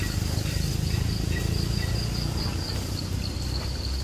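Insects chirring in a steady, high-pitched, pulsing drone, with a low rumble underneath.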